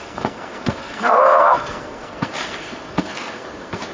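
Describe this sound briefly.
Snow being dug and scraped away by hand and with a small shovel, with crunching steps in deep snow, in irregular bursts. A few short vocal sounds from the digger break in between.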